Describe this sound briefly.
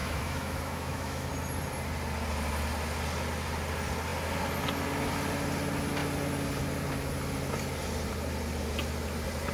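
Caterpillar D7 bulldozer's diesel engine working under load as it pushes soil and rock.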